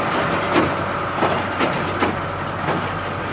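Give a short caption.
Ford 8830 tractor's turbocharged six-cylinder diesel running under load as it pulls a New Holland BB940 large square baler past.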